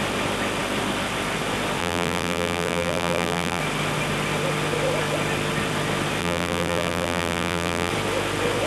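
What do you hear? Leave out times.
Steady low hum of a game-drive vehicle's engine idling, with a constant background hiss.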